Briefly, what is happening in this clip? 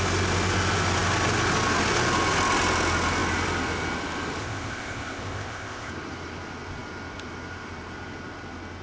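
Road traffic on a country lane. Two cars go by in quick succession with tyre and engine noise.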